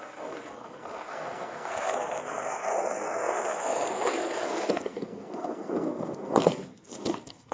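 Skateboard wheels rolling, growing louder as the board approaches, until the rolling stops about four and a half seconds in. A few sharp clacks follow, the loudest about six and a half seconds in, as the board strikes the plywood ramp and lands.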